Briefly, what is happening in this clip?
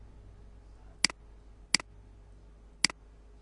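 Computer mouse button clicking: about ten sharp single clicks at uneven intervals, over a low steady hum.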